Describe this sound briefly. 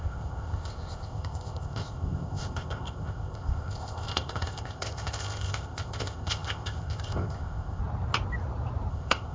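Small steel carving blade of a folding whittling tool cutting notches into a stick of wood: short, irregular clicks and scrapes as each cut bites and chips out. A steady low hum runs underneath.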